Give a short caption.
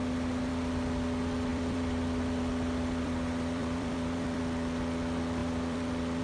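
V6 aircraft engine running at full power and driving a propeller during a static run-up. It is a loud, steady drone whose pitch and loudness hold unchanged.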